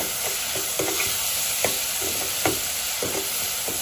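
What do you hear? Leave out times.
Onions, tomatoes and spices frying in oil in a kadai, a steady sizzle.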